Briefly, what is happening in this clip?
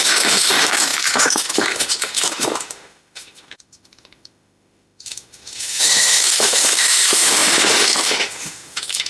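Small plastic Technic-style building pieces clattering and clicking against each other in four long, dense stretches, with silent gaps between.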